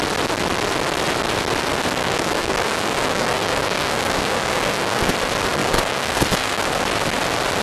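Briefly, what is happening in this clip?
Steady rush of airflow noise picked up by the onboard camera of a radio-controlled model airplane in flight.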